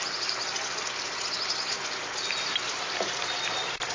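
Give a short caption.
Steady trickle of running water, with a few short bird calls.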